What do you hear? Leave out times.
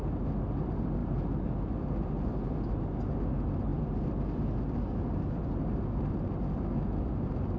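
Steady cabin noise inside an Airbus A220 in flight, the rush of airflow and its Pratt & Whitney geared turbofan engines, heavy at the low end and unchanging throughout.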